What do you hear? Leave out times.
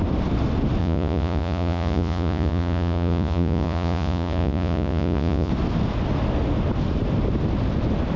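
Steady, loud wind rumble on the microphone of a GoPro filming from a moving car, with vehicle road noise underneath.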